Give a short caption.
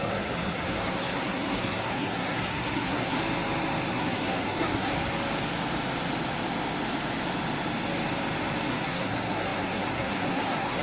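Truck-mounted sprayer running while the truck stands still: a steady, loud mechanical noise with a thin whine that fades in and out several times.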